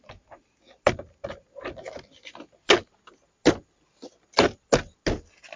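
A plastic car door trim panel, from a 2009 Lincoln MKZ, being pressed and struck by hand onto the door: a series of about eight sharp knocks as its push pins snap into their holes, coming faster toward the end.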